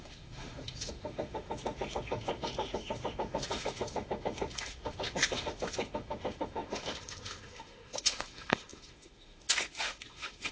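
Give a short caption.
Water splashing and sloshing in a steel bowl as cut magur catfish pieces are rinsed by hand.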